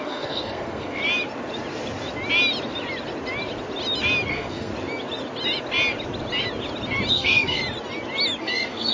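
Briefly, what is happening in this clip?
A large flock of water birds calling constantly.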